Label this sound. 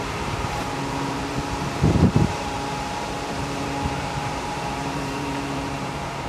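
diesel locomotive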